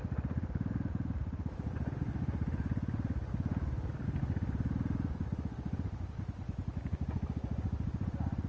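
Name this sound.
motorcycle engine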